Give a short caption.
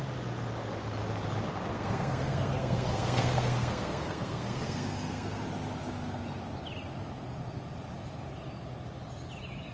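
A motor vehicle passing by.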